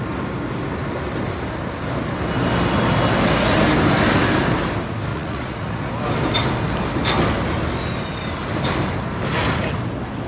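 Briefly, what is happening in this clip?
City street traffic: a steady rush of passing motor vehicles that swells and fades as they go by.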